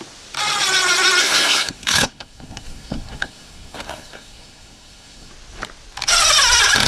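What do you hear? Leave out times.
Cordless power driver driving screws into a pine face frame.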